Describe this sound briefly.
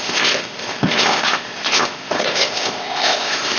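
Crumpled packing paper being unwrapped, rustling and crinkling in irregular bursts.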